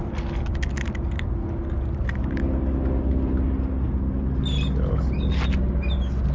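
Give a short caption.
Steady low rumble with many short knocks and scrapes from a sheepshead and fishing line being handled close by, as a hook is worked free.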